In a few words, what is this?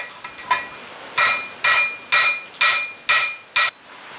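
hammer on anvil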